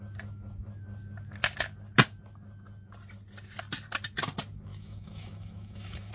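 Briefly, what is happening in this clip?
Clear plastic cassette case clicking and clattering in the hands.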